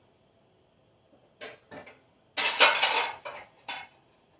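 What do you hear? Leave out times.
Dishes and metal cutlery clattering in several bursts, with lighter clinks and knocks between.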